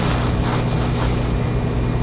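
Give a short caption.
A steady low electrical hum.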